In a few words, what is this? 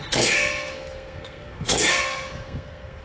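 air pistol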